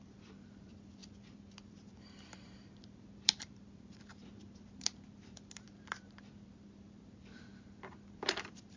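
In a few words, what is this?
key fob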